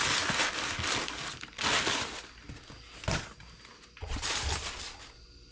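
Brown packing paper and plastic bags rustling and crinkling in bursts as parts are unpacked from a cardboard box, with one sharp knock about halfway through.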